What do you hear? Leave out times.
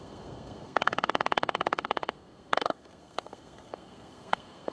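Albatrosses calling in a nesting colony.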